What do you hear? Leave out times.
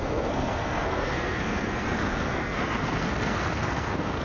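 Heavy wind buffeting on a camera microphone held outside a moving car, mixed with road noise.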